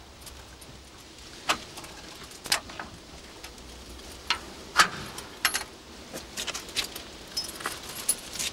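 Keys jangling and clicking in the lock of a heavy riveted door, as a key is worked to unlock it: a string of irregular metallic clicks and clinks with a few short bright rings, the loudest about four and a half seconds in.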